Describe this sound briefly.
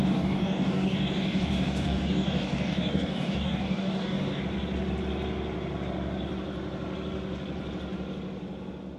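Two coupled MÁV 418-class (M47) diesel locomotives running with a steady low engine drone.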